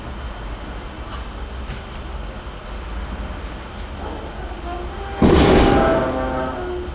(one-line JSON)
{"title": "from/behind window, Mladinska, Maribor, Slovenia - pigeon, construction workers, auto and radio, me", "date": "2013-09-27 07:47:00", "description": "morning times, late september 2013", "latitude": "46.56", "longitude": "15.65", "altitude": "285", "timezone": "Europe/Ljubljana"}